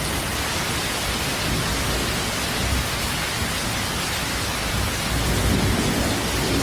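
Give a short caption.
Steady heavy rain with thunder rumbling.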